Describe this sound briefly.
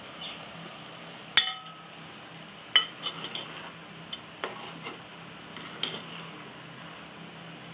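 A spoon stirring sweet saffron rice (zarda) in an aluminium pot on the stove over a steady low sizzle, with several sharp knocks of the spoon against the pot.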